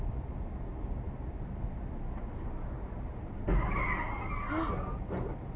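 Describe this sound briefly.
Steady road and engine rumble inside a moving car.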